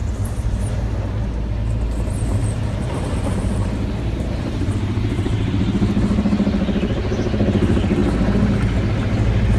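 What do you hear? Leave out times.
Steady low engine rumble heard from inside a crane cab.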